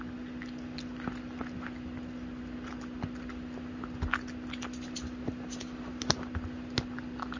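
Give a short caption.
A Chihuahua chewing food held between its front paws: faint, irregular crunches and clicks of its teeth over a steady low hum.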